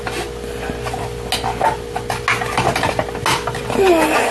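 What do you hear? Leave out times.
Hard plastic parts of a BMW E90 console ashtray assembly clicking and tapping as they are pressed and worked to get a piece over its lip: a few sharp separate clicks.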